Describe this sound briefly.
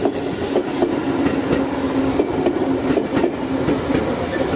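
A train of new Tobu 500 series Revaty cars hauled by a Chichibu Railway Deki electric locomotive, rolling past with its wheels clicking rapidly over the rail joints and a faint squeal.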